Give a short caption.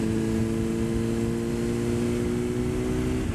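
A 2006 Honda CBR600RR's inline-four engine running at steady cruising revs, its note sagging slightly, over heavy wind rush on the microphone.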